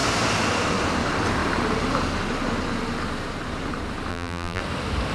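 Road traffic: a vehicle passes close by right at the start, its tyre and engine noise easing off over the next couple of seconds into a steady street hum.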